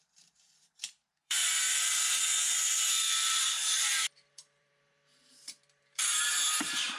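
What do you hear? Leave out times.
Handheld circular saw trimming the ends of bent laminated wood beams in short runs. Its motor whine rises as it spins up.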